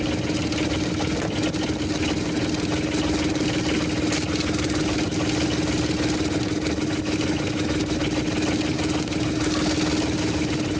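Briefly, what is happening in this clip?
Engine of a bangka outrigger fishing boat running steadily at constant speed: a loud, unchanging hum.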